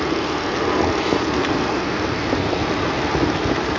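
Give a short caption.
Steady road, engine and wind noise from riding along a city street.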